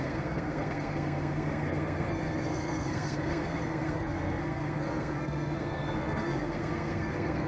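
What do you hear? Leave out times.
DAF XF 480 truck's PACCAR MX-13 straight-six diesel running steadily under way, a low hum with road noise heard from inside the cab.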